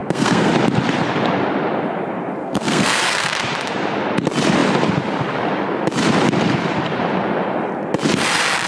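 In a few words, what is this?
firework battery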